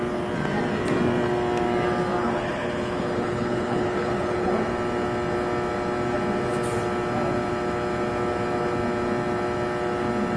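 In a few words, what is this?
body impact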